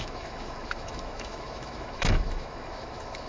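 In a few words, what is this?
car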